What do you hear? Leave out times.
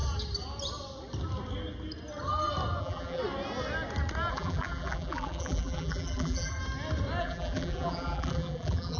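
A basketball dribbling and bouncing on a hardwood gym floor during play.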